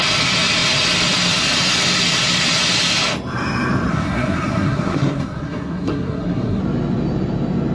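Inside the cab of a running ZCU-20 diesel-electric locomotive: a loud rushing hiss lasts about three and a half seconds and cuts off suddenly, leaving the steadier, quieter running noise of the train with a couple of sharp clicks.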